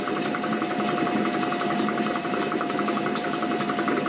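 Old York Borg Warner refrigeration compressor, belt-driven by an electric motor on a variable frequency drive at about 60 Hz, running steadily with a fast, even rattle and a steady whine. The owner blames the racket on a pulley that is not straight.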